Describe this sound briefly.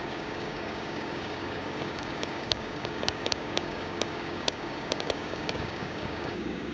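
Steady drone of machinery and traffic around a shipyard dock, with a low hum.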